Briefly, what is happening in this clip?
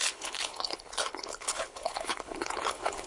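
A person chewing a crunchy taco: a steady crackling crunch.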